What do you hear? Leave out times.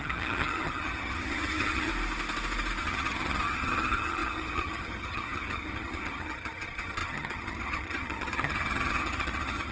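KTM dirt bike engine running under way, with a few sharp knocks from the bike over bumps.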